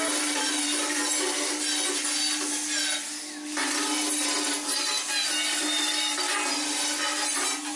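Angle grinder grinding steel: a steady motor whine under a harsh grinding rasp that swells and eases as the disc is pressed on and lifted off, with a short break about three and a half seconds in.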